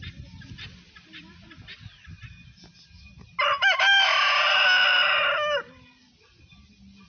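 Rooster crowing: one loud cock-a-doodle-doo lasting about two seconds, starting about halfway through.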